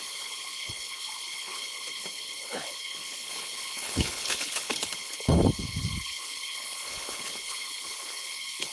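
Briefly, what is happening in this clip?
A steady high hissing drone with several constant high tones in it, typical of a jungle insect chorus. Over it, bamboo stems and dry leaves rustle and knock, with a few dull thumps.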